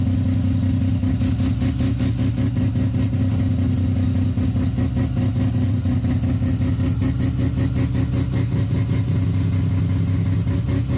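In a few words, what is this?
rotary engine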